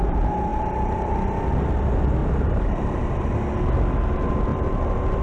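Rental kart running on track, heard from on board: a steady whine climbs slowly in pitch as it gathers speed, over a constant low rumble.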